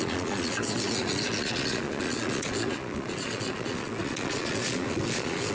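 Marker pen writing on a whiteboard: faint scratching strokes of the felt tip, with a few short ticks as the tip touches down.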